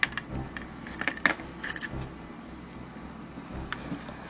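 Small plastic clicks and taps from blue plastic miniature parts and their sprue being handled, with hobby sprue cutters. A scatter of short sharp clicks, most in the first two seconds, one more about four seconds in.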